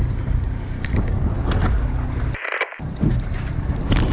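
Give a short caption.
Charter fishing boat's engine running with a steady low hum. After a cut, wind and sea noise against the hull, with scattered small knocks.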